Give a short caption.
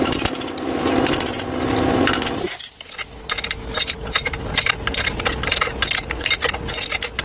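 Angle grinder cutting metal.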